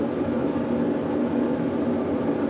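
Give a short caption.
Forced-air propane burner of a small casting furnace running steadily, its blower driving the flame.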